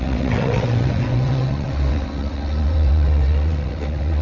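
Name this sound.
vehicle engine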